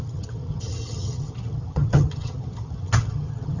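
Plastic food tubs knocking on a kitchen counter as they are put down and picked up: two sharp knocks close together about halfway through, then another a second later.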